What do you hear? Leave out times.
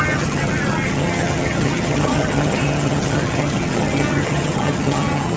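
Steady, loud drone of a propeller jump plane's engine heard inside the cabin in flight, with no change in pitch or level.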